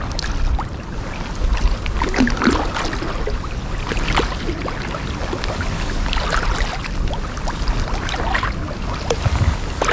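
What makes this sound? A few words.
kayak paddle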